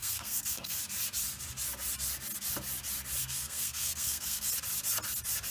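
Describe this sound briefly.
Hand block-sanding of polyester primer on a VW Double Cab's body panel with a worn 180-grit sheet.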